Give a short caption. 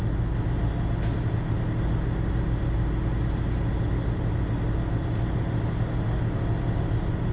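Sightseeing boat's engine running steadily under way, a constant low drone with a low hum, heard from inside the cabin.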